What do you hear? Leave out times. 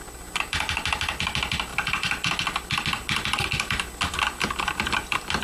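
Rapid typing on a Corsair K100 mechanical keyboard, first with its stock Cherry MX Silver linear switches.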